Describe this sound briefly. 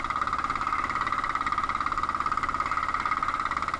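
A small fishing boat's engine running steadily at cruising speed, a fast, even pulsing that does not change.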